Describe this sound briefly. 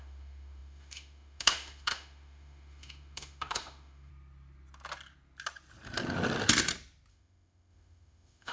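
Toy cars and their plastic packaging being handled: scattered clicks and taps.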